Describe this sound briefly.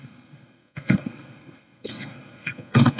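Computer keyboard typing: a few scattered key presses.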